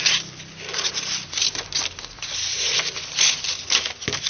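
Paper pages and cards of a handmade junk journal rustling and crinkling as they are handled and turned, with one sharp tap about four seconds in.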